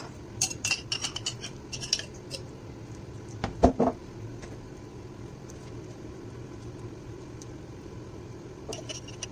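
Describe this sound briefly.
Table knife clinking against a glass jam jar and tapping on a wooden chopping board.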